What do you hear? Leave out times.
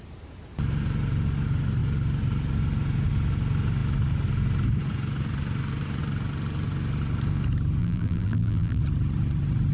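An engine running steadily at an even speed.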